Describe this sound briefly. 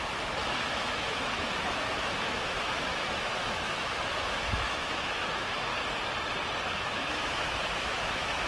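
Artificial waterfall pouring in several streams down a cliff of stone columns into a pond: a steady, even rush of falling water.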